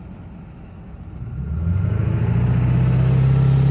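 2002 Ford F-350's 7.3 L Power Stroke turbo-diesel V8, heard from inside the cab, pulling hard under acceleration: about one and a half seconds in it gets much louder and settles into a strong, steady deep drone with a faint rising turbo whistle. It picks up speed with no exhaust-leak hiss, now that the leaking up pipes have been replaced.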